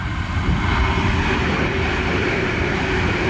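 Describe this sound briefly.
Adelaide Metro 4000 class electric multiple unit passing close by the platform.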